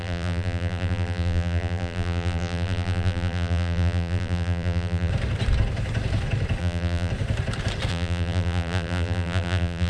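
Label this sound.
motorcycle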